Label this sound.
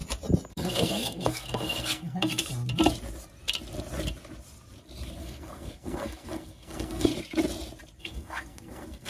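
spatula stirring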